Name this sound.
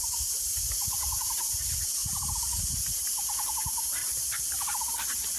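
animal call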